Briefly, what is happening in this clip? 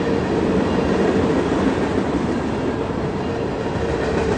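Freight cars of a long mixed manifest train rolling past at speed: a steady rumble of steel wheels on the rails with clickety-clack over the joints.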